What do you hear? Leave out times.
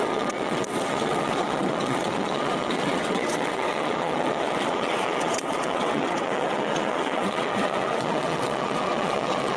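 Budd-built R32 subway car running through a tunnel, with a loud, steady rumble and clatter of steel wheels on the rails.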